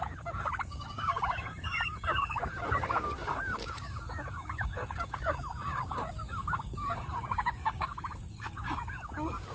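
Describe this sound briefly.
A flock of turkeys and chickens crowded together feeding, calling and clucking constantly in short overlapping calls.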